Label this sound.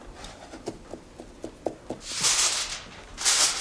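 aluminium foil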